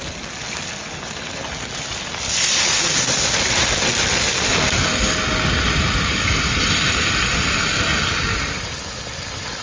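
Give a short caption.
Whole trout frying in oil in a wide pan, sizzling.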